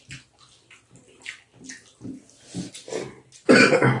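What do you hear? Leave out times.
Close-up eating sounds from two people eating rice and chicken by hand: wet chewing and mouth smacks with fingers squelching rice on steel plates, coming in short irregular bursts.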